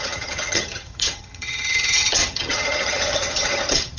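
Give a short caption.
Cast-iron setworks of an antique Frick sawmill carriage being worked by its hand lever: sharp metal clanks and ratchet clicks, about six spaced unevenly, as each pull advances the head blocks 1¾ inch.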